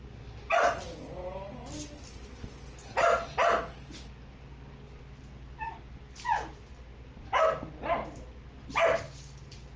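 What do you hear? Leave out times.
Small curly-coated dogs barking while they play: about nine short, sharp barks spread unevenly, some coming in quick pairs.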